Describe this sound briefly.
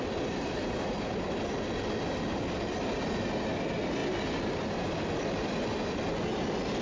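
Union Pacific coal train's hopper cars rolling past close by: a steady rumble and clatter of wheels on the rails, with a faint high squeal from the wheels.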